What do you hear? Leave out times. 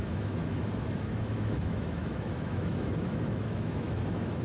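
Steady road noise inside a moving car's cabin: tyres on a snowy highway with a low drone and strong wind rushing against the car.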